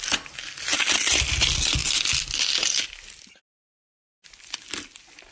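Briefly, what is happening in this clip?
Cutting-flesh horror foley effect: a ripping, crackling run of many sharp clicks.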